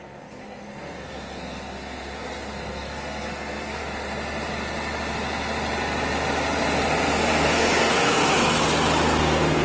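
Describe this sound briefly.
Tata diesel lorry approaching and driving past close by.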